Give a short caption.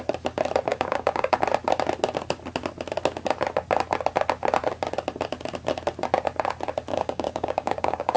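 Long fingernails scratching and rubbing on a cardboard tea box.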